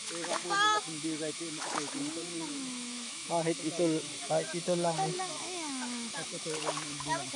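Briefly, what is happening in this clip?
People talking, with a steady hiss of shallow river water running behind them.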